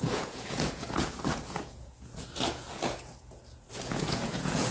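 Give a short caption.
Rustling and soft knocks of things being handled and pushed into a quilted fabric weekender bag, irregular and uneven, with a couple of brief pauses.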